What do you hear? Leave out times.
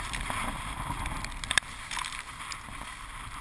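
Firemove 120 windsurf board planing fast over chop: the hull slaps rapidly on the water under a steady rush of spray and wind on the camera housing.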